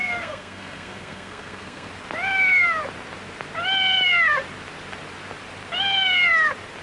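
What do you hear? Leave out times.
Kitten meowing over and over.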